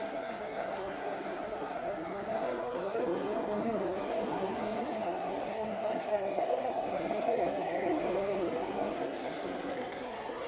KRTC (Subway) Arena - Main Station
2009, Oct, 20th. On the Path from Arena to Main staion, Red Line